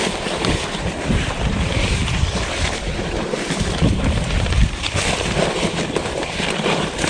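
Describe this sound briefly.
Dry weeds and brush rustling and swishing against a person's legs as they push through dense cover on foot.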